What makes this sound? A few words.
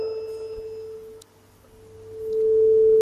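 tuning fork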